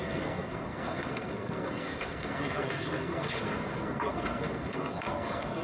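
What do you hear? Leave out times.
Background chatter of a crowded hall, with scattered sharp clicks of flick-to-kick table-football figures striking the ball on the cloth pitch.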